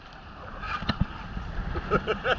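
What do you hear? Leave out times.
Sea surf washing in around a GoPro held low in the shallows, a steady rush of water with a few sharp splashes against the camera and wind on the microphone.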